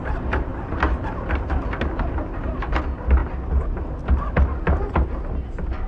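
A string of irregular sharp clicks and knocks, a few a second, over a steady low rumble.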